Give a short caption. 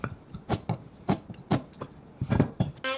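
Power tools cutting mortises in wood, running in three separate bursts that spin up and wind down.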